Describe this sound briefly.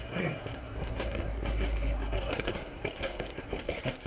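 Mountain bike rattling and clattering down stone stairs, the wheels knocking over the step edges in quick irregular hits.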